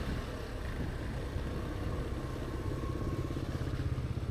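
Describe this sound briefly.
Suzuki Burgman Street 125 EX scooter's single-cylinder engine running steadily at low riding speed.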